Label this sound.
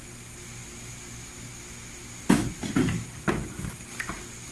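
plastic container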